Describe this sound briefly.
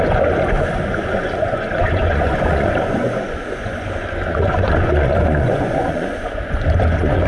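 Scuba divers breathing through regulators, heard underwater through the camera housing.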